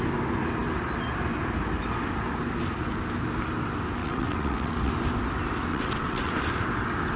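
Boeing CH-47 Chinook idling on the ground with its rotors turning slowly, heard from a distance: a steady hum with a constant high-pitched whine.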